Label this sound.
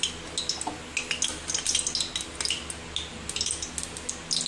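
spatula and wok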